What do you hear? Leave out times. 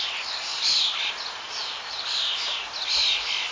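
Small songbirds chirping and twittering in a dense, busy chorus over a steady background hiss.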